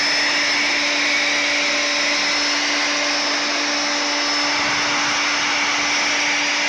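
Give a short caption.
Wood router used as a CNC router's spindle, running at speed with a steady high whine while a small ball-nose bit cuts wood on a finishing pass.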